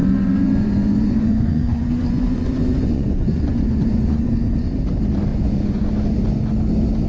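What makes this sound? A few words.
motorcycle engine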